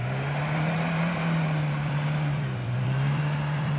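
Suzuki Samurai off-roader's engine held at high revs as it pushes through deep mud, with the tyres churning. The engine note holds steady, sagging briefly about three seconds in before picking up again.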